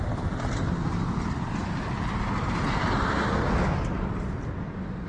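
A road vehicle passing by: its engine and tyre noise swells to a peak a little past halfway, then fades, over a steady low rumble.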